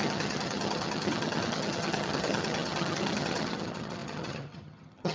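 Computerized multi-needle embroidery machine stitching at speed, a fast, even clatter that dies away about four seconds in. A single sharp clack follows near the end.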